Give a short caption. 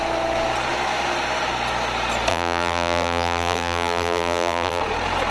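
Diesel engine of heavy earthmoving machinery running steadily.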